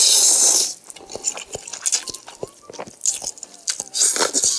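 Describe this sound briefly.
Close-miked eating sounds from a bowl of spicy instant noodle soup: chewing and wet mouth clicks, with louder slurping bursts.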